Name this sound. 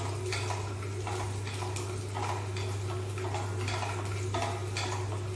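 stirring pan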